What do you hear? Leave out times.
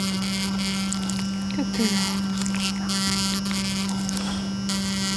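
Handheld ultrasonic dental plaque remover buzzing with a steady hum as its vibrating tip scrapes tartar off a dog's canine tooth.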